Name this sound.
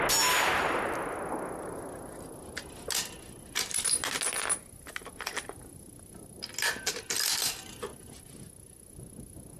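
rifle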